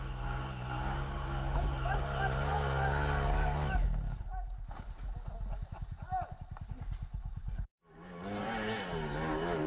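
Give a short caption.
Off-road enduro motorcycle engines revving hard and unevenly, climbing a steep dirt slope under load, over a steadier engine note underneath.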